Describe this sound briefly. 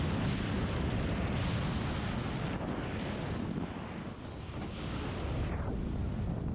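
Loud, steady rush of air blasting over the microphone of a camera carried in wingsuit flight.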